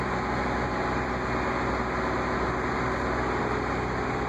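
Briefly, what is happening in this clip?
Heavy construction machinery's diesel engine running steadily.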